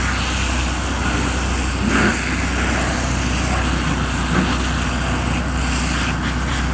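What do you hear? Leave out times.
Steady drone of road traffic and idling vehicle engines, with a constant low rumble, tyre hiss from passing cars rising and falling, and a brief bump late on.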